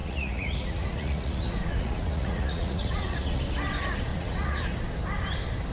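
Wild birds chirping and singing in short, repeated falling notes over a steady low outdoor rumble.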